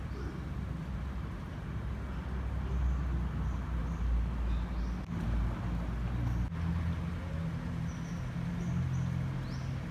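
Outdoor background noise: a steady low rumble with a few short high chirps, briefly breaking off twice around the middle.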